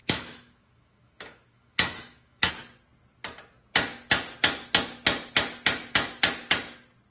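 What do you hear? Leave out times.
A steel hammer strikes a 3/8-to-1/2-inch socket adapter set in the handlebar clamp of a 1968 Triumph T120R top triple clamp, driving the old bushing out. There are about twenty sharp, ringing metal blows.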